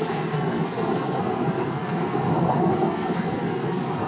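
Steady low road and engine noise from a moving car, heard from inside the cabin.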